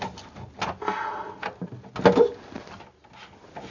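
Plastic basin trap and waste pipe fittings being handled and pushed together by hand: a run of knocks and clicks, with a short scraping sound a little after a second in and the loudest knock just after two seconds in.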